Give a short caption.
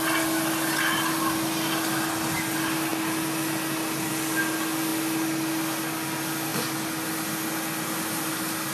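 A steady mechanical hum holding one pitch.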